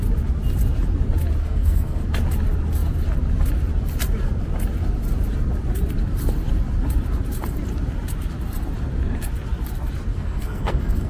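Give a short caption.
Steady low outdoor rumble, of distant traffic or wind on the microphone, with a few faint scattered ticks.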